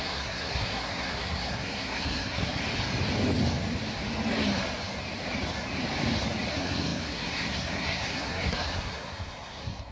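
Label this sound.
train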